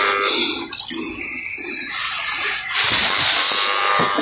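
Water sloshing and splashing around a person wading in a shallow stream while working electrofishing poles through the water. A louder rush of splashing comes about three seconds in.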